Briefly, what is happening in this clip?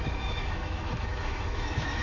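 Horror sound-design drone.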